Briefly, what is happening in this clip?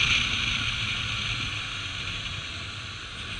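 Kawasaki ZRX1200's inline-four engine running on the move, its pitch rising several times as the bike accelerates, over steady wind rush on the microphone.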